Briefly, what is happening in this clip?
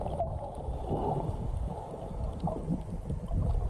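Muffled underwater sound picked up by a swimmer's camera: water rushing and gurgling, with wild dolphins clicking and calling.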